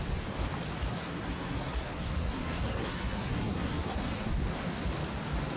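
Sea washing steadily against a rocky shore, with wind buffeting the microphone in irregular low gusts.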